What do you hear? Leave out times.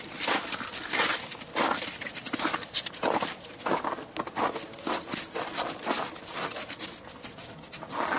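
Footsteps crunching in trampled snow: a quick, irregular run of crackling steps.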